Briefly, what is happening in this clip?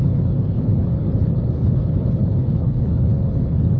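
Cabin noise of an Airbus A320 climbing after take-off, heard from a window seat over the wing: a steady, deep drone of the jet engines and rushing air, with a faint steady hum running through it.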